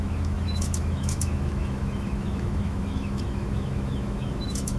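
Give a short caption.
A camera beeping to confirm focus and firing its shutter, a short high beep before most of the clicks.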